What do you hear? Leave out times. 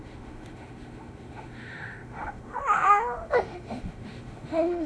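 Two-month-old baby cooing.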